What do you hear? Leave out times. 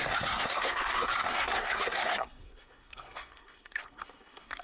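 Wet batter and raw chicken pieces being handled in a steel vessel.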